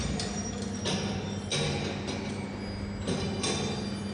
Fribourg, Switzerland - Sculpture Jean Tinguely
Kinetic Sculpture by Jean Tinguely in Espace Jean Tinguely in Fribourg.
Sony MS mic + DAT